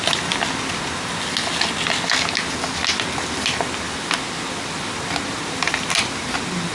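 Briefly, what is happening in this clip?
A paper printing sheet being handled and peeled off a soft, spongy candy pancake: faint, irregular crinkles and small ticks of paper under the fingers, scattered all through.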